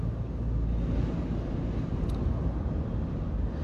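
Steady low rumbling background noise without any clear pitch or rhythm.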